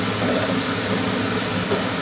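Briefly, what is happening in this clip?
Sautéed shrimp paste (alamang) sizzling in a frying pan as a wooden spatula stirs it, being cooked down until it dries a little. Occasional sharp knocks of the spatula against the pan.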